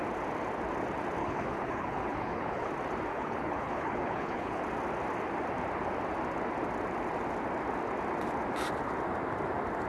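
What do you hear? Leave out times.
Steady, even noise of distant vehicles.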